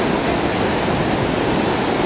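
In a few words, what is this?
ocean surf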